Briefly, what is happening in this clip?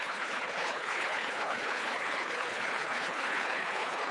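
A large crowd applauding steadily, dense, even clapping.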